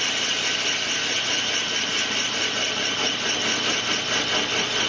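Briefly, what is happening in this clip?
Metal lathe cutting a live steam locomotive wheel, the tool scraping steadily with a brush held against the spinning work.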